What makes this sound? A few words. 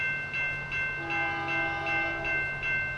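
crossing bell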